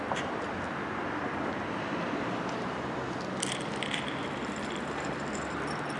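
Steady traffic noise from the street, with a few short clicks and rattles around the middle as a plastic bottle of dry cat food is handled.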